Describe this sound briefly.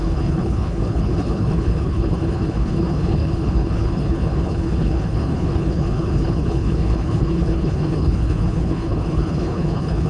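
Cabin noise inside a Boeing 747-400 taxiing: a steady low rumble from its four engines at taxi power and the rolling airframe.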